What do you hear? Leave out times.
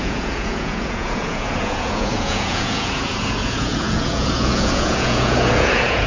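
Car traffic passing along a wet city road, vehicles swelling and fading one after another over a steady traffic hiss.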